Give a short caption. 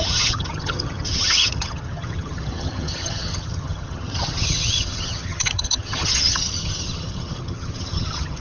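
Fly line being stripped in by hand on a streamer retrieve.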